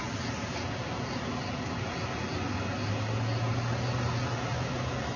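Steady rushing noise of a tidal bore's breaking, foaming wave front advancing up the river, with a low steady hum joining about two and a half seconds in.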